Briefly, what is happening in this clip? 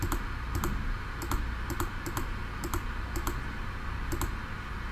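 A computer mouse button clicking about fifteen times at an uneven pace.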